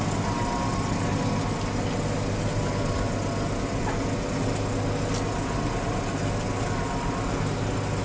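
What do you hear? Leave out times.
Tractor engine running steadily under load while ploughing, heard from inside the cab.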